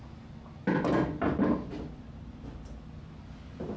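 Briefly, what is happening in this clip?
Tools and engine parts being handled and set down on a workbench.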